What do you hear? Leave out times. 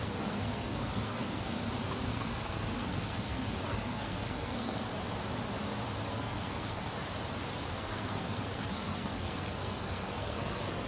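Wood crickets (Nemobius sylvestris) singing in chorus: one steady, high-pitched note that never breaks, over a faint low hum.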